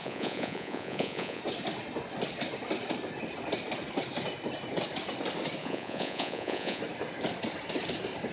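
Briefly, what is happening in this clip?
Freight train of tank cars and grain hoppers rolling past close by, just behind its ALCO RSD-16 diesel locomotive.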